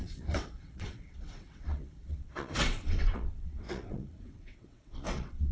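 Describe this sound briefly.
A string of knocks and thumps from a person getting up and moving off, with a door being opened and shut.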